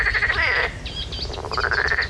Chem. de la Roselière, Aix-les-Bains, France - Roselière dans le vent
L'image google ne correspond pas à la configuration des lieux à l'époque, rousserole effarvate, goelands, corneilles, grenouilles. le vent dans les roseaux.
France métropolitaine, France, 23 May 2003, 10:00